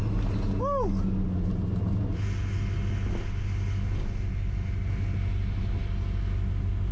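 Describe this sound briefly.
Stock 6.0 L LQ4 V8 with shorty headers rumbling steadily at low speed, heard inside the S10's cab, with no revving.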